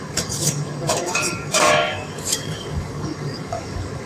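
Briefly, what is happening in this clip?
A steel plate and spatula knocking against a steel kadhai as raw banana slices are tipped into the gravy and stirred: a few short knocks.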